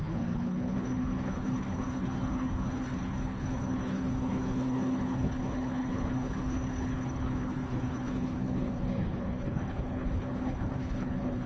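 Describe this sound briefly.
Mini jet boat's engine running hard at a steady cruising speed, with a steady high whine over it.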